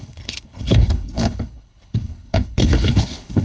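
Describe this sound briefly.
Irregular knocks, clunks and rattles of hand work under a car's dashboard: a clutch master cylinder and its loosened pedal assembly being wiggled and pulled free.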